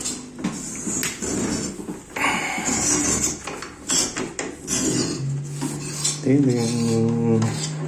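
Metallic clinking and scraping as a chrome threaded water fitting in a tiled wall is gripped and twisted by a gloved hand to unscrew it. A short pitched sound comes about two-thirds of the way through.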